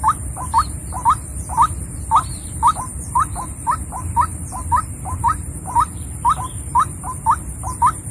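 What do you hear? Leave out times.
White-breasted waterhen (ruak-ruak) calling.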